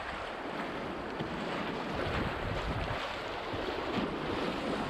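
Whitewater rushing and splashing through a shallow river riffle around a kayak, with wind rumbling on the microphone.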